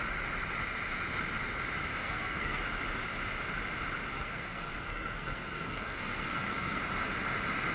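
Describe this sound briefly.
Sea waves surging and breaking against rocks.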